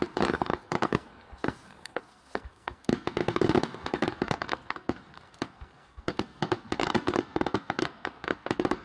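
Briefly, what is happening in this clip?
Aerial fireworks shells bursting.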